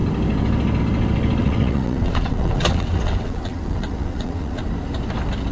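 Engine and road rumble heard from inside a car's cabin, easing a little past the middle as the car slows. Over it comes the turn signal's steady ticking, signalling a right turn.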